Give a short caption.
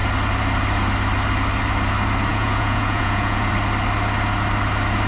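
Van's RV-4 light aircraft's piston engine and propeller droning steadily, heard from inside the cockpit along with airflow noise.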